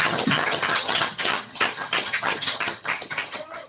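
Audience clapping, many separate claps close together with a few voices mixed in; it thins and fades out near the end.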